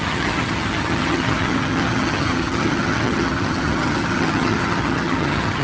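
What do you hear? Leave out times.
Freight train passing close by: the steady rolling noise of its cars' wheels on the rails.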